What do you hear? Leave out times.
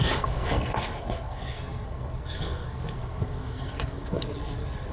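Scattered crackling, rustling and clicking of footsteps on wood-chip mulch and of a black plastic plant pot being handled and tipped to slide out a banana plant's root ball, over a faint steady low rumble.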